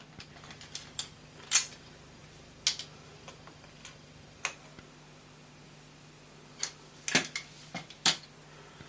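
Irregular sharp clicks and taps of hard 3D-printed plastic parts being handled and fitted together, as a buffer beam is put onto a model locomotive chassis, with a cluster of clicks near the end. A faint steady low hum runs underneath.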